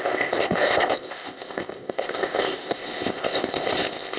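Small cardboard box being handled and opened by hand: scattered taps, clicks and scrapes of the cardboard, loudest in a cluster about a second in.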